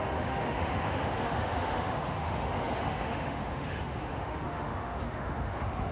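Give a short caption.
Street ambience: road traffic as a steady rumble, with people's voices mixed in.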